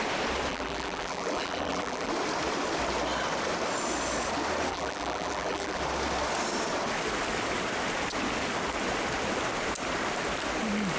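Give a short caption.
Steady rushing of a shallow, rocky river, with a few sharp clicks and short chirps over it.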